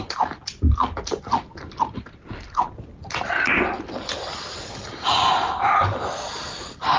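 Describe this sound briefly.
Close-miked eating: chewing and wet lip smacking of spicy buldak noodles and lettuce, many short mouth clicks in quick succession.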